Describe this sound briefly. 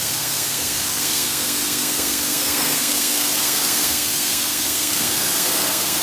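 High-pressure car-wash wand spraying water onto a van's side panels: a loud, steady hiss with a low hum underneath.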